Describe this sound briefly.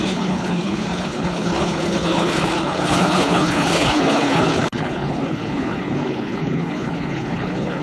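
Grand Prix-class hydroplane race boats running flat out, their engines making a loud, steady drone.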